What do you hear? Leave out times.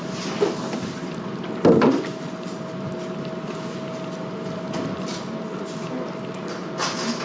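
Kitchen clatter.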